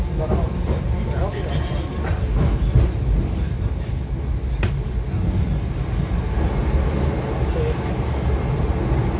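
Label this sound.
train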